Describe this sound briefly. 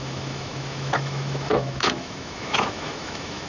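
Scattered light clicks and taps from makeup brushes and palettes being handled.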